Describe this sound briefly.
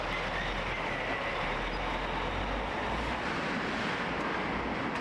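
Semi truck's reversing alarm beeping steadily over the truck's engine running as it backs up.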